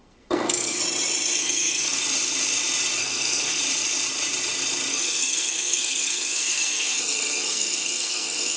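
Drill press spinning a purpleheart wood screwdriver handle while a handsaw blade is held against it, the teeth cutting into the spinning hardwood with a steady hiss over the motor's hum. It starts suddenly about half a second in and cuts off suddenly near the end.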